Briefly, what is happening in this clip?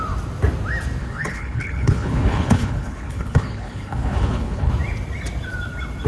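Basketball game.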